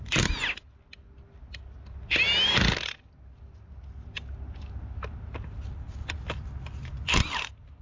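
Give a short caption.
Milwaukee M18 FUEL half-inch high-torque impact wrench hammering on the rusted pulley bolts of a scrap engine in four short bursts, its motor whine rising and falling with each pull of the trigger.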